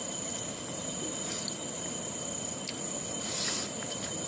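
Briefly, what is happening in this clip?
Insects chirring steadily and high-pitched in the surrounding vegetation, with a few brief faint smacks of chewing now and then.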